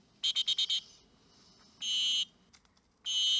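Dog-training whistle blown: a quick run of about five short pips, then two longer blasts about a second apart.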